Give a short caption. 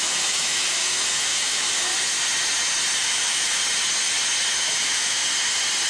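Steam locomotive hissing loudly and steadily as it lets off steam.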